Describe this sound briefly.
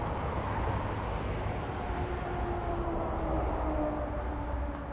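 Road traffic noise and wind rumble on the microphone while cycling beside a busy city road.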